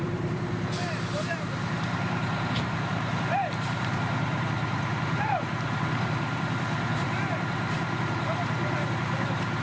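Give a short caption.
Fire engine diesel engines running steadily at the scene, a continuous deep drone.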